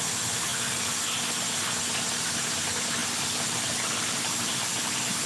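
Cordless impact driver hammering continuously under load, a loud, steady, unbroken rattle.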